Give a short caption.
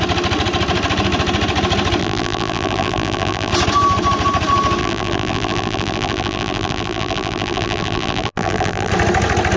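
3-inch scale Burrell live-steam traction engine set going by a turn of its flywheel.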